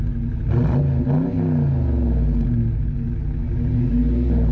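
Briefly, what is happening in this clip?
Dodge Charger R/T's 5.7-litre Hemi V8 at the exhaust tip, idling steadily and revved in five short throttle blips. Each blip rises and falls quickly back to idle; the last four come in two pairs.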